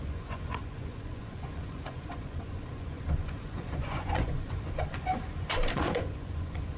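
A few light clicks and taps: one sharp click about half a second in, scattered small ticks, and a quick cluster of clicks around six seconds.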